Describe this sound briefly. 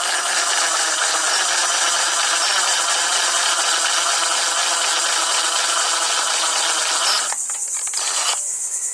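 Electric drill running slowly with a small bit, drilling a pilot hole through a bolt clamped in a bench vise.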